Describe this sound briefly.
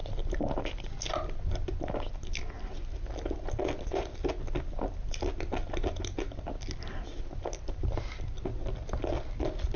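Close-miked eating sounds: chewing and mouth clicks as chocolate-cream cake is eaten off a knife.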